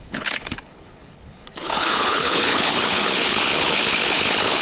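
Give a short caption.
A Greenworks Digipro 40V brushless battery chainsaw cuts through dead elm branches in two runs.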